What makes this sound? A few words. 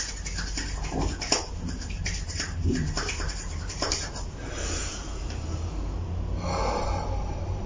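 breathing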